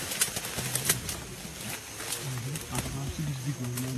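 Short, low vocal murmurs or grunts, with a run of sharp crackles in the first second or so.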